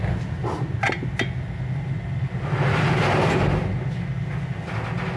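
Two sharp clicks about a second in, as a ferrite magnet segment is handled and pressed against the fan rotor's metal ring, then a brief scraping rustle around three and a half seconds in, over a steady low hum.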